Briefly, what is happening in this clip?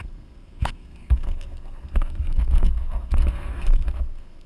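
Handling noise on a GoPro action camera's microphone: a few sharp knocks.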